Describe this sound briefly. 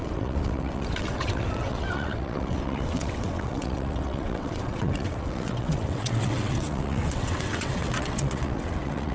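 Steady wind on the microphone and water moving against a fishing boat's hull, with a few sharp knocks.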